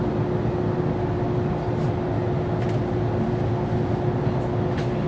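Cabin of a stationary Toyohashi Railway 780-series tram: a steady hum of the tram's onboard equipment, with one constant mid-pitched tone over a low rumble. A few faint ticks come through.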